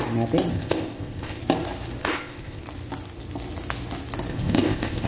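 Metal spatula scraping and clacking against a wok in irregular strokes as sliced garlic and onions are stirred. Oil sizzles steadily underneath.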